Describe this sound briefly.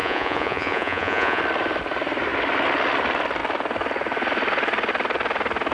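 Helicopter flying in and coming overhead, its rotor and engine noise loud and steady.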